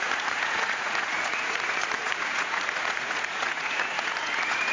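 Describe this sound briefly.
A large audience applauding steadily, a dense continuous clapping, with a few faint voices or calls heard over it.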